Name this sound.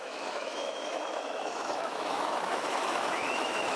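skateboard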